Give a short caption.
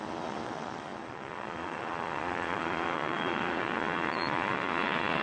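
Jet engines of a Southwest Boeing 737-800, CFM56-7B turbofans, running at high power on the runway, typical of a takeoff roll.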